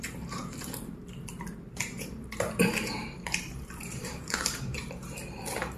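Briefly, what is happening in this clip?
A man biting and chewing fried chicken off a drumstick: irregular small crunches and wet mouth sounds.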